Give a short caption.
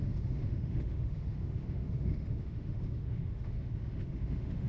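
Car driving along a firm dirt road: a steady low rumble of engine and tyres.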